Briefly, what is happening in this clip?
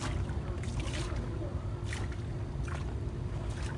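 Green algae water tossed from a cup onto the surface of a brine shrimp (artemia) culture tank.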